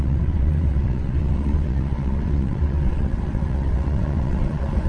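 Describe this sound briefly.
Steady low road and engine rumble of a car driving along at speed, with tyre noise and no breaks.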